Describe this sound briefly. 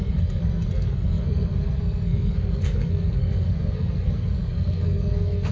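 Cabin noise of an Airbus airliner taxiing, heard from a window seat: a steady low rumble with a constant hum over it.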